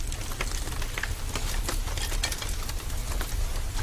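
A deep, steady low rumble with scattered crackles and ticks over it.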